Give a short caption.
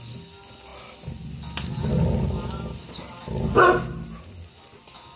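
Dogs waiting by a grill.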